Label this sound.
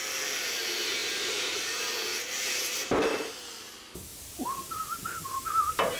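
whistling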